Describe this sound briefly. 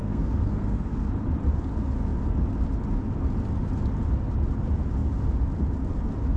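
Steady low road and engine rumble heard inside the cabin of a 2020 Mercedes-Benz CLA cruising on the highway.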